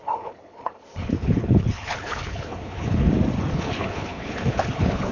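Wind buffeting the microphone, an uneven low rumble with a rushing hiss that starts abruptly about half a second in after a quiet start.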